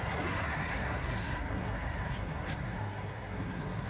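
A steady low hum with background noise, unchanged throughout.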